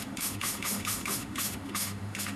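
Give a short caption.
Small fine-mist pump spray bottle of homemade food-colouring ink being squirted in quick succession.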